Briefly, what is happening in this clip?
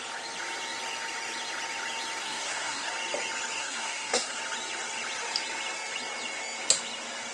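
Creality Ender-2 FDM 3D printer running a print: stepper motors whirring in short, shifting tones over steady fan noise.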